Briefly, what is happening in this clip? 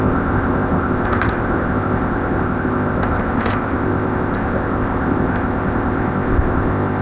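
A car's dashcam recording of it driving along a highway: a steady rush of road and tyre noise with the engine underneath, with a faint high whine and a few faint clicks.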